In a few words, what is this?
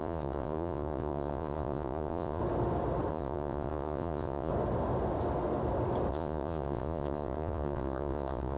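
truck engine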